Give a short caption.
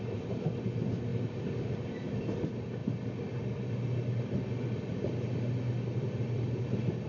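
Tamil Nadu Express passenger train running along the track: a steady rumble of the coaches with the clickety-clack of wheels over rail joints.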